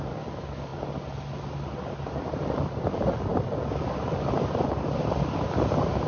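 Motorboat underway: its engine gives a steady low hum beneath heavy wind buffeting the microphone, with water rushing past the hull and the flag snapping in the wind.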